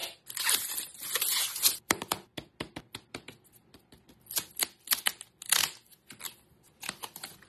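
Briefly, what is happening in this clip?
Unboxing handling sounds: a cardboard box and its packing being handled, with clicks from a clear plastic parts case and small metal lock parts.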